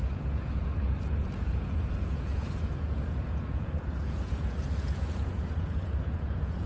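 Wind buffeting the microphone as a steady low rumble, over the wash of waves on open lake water.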